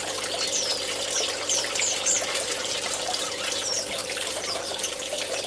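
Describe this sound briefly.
Steady trickling, running water from an aviary pool, with many short, high chirps from small finches scattered throughout.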